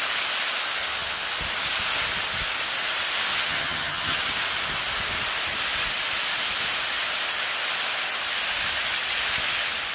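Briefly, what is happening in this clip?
Hailstorm: hail falling heavily in a loud, steady, dense hiss, with gusts of wind buffeting the microphone from time to time.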